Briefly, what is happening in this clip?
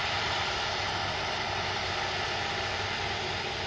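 Distant farm tractor engine running steadily under load as it pulls a tillage implement across stubble.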